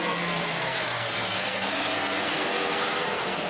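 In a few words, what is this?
race car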